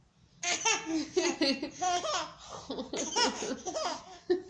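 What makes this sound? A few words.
baby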